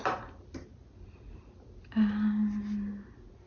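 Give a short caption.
A woman's voice.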